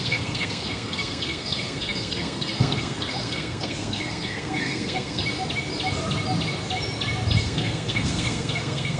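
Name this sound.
insect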